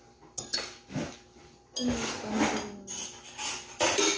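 Metal spoon and ceramic bowls clinking and knocking as fish is served into the bowls: a couple of sharp knocks in the first second or so, then busier clatter, with the loudest knock near the end.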